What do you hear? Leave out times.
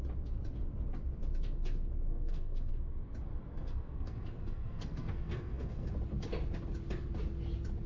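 Cab interior of a VDL city bus on the move: a steady low road and drivetrain rumble with many short clicks and rattles from the cab.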